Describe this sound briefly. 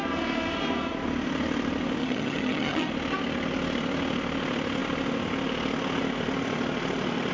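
A rake of BR Class 14 'Teddy Bear' diesel-hydraulic locomotives, each with a Paxman Ventura diesel engine, working hard together as they haul a train, a steady engine drone growing louder as they approach.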